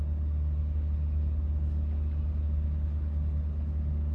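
Steady low hum with a faint even hiss above it, unchanging throughout.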